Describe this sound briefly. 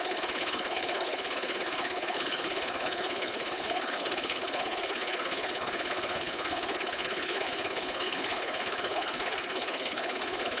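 Baileigh MH-19 power hammer running with planishing dies, pounding a sheet-metal panel in a fast, continuous rattle of blows to smooth out shrink marks.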